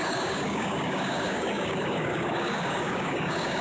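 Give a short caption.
Caterpillar 3412C V12 diesel generator engine running, loud and steady.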